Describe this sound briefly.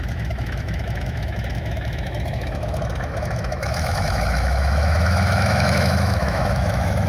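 PZL M-18 Dromader's nine-cylinder radial engine running.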